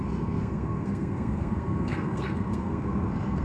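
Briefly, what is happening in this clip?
Cabin noise of a Boeing 737-800 taxiing: a steady rumble from its two CFM56-7B engines at taxi power, with a thin steady whine over it, heard from inside the cabin.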